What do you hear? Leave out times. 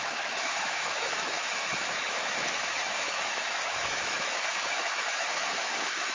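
Large horizontal band sawmill running, its blade sawing lengthwise through a huge log.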